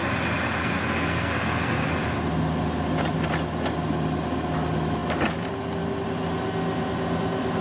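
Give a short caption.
CAT 305.5E mini excavator's diesel engine running steadily while it tracks and works its hydraulic bucket and thumb, with a few sharp metal clanks.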